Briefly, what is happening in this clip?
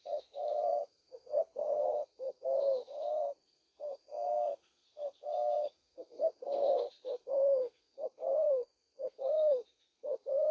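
Spotted doves cooing.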